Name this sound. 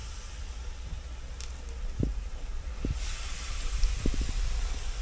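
frying food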